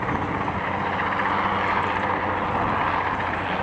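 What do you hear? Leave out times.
Helicopter hovering with a slung rooftop unit on a long line, its rotor and engine a steady, loud drone.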